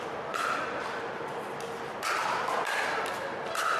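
Pickleball rally: a paddle striking the hollow plastic ball three times, sharp pocks about a second and a half apart, each with a short ring.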